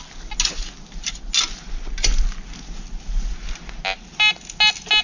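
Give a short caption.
Fisher F22 metal detector sounding a target signal.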